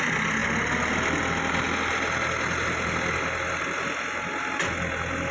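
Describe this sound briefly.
Massey Ferguson 385 tractor's four-cylinder diesel engine running steadily under load while pulling a disc harrow through soil.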